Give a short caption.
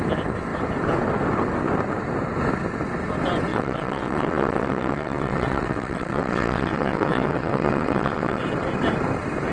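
Heavy wind buffeting on a phone microphone while travelling along a road, a continuous dense rumble mixed with vehicle noise.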